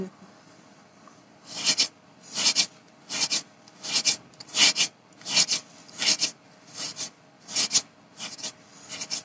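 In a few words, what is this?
dough rolling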